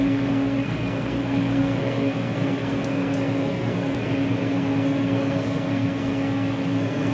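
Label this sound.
machine hum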